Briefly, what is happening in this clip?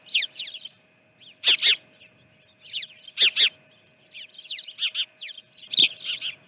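Small songbirds chirping.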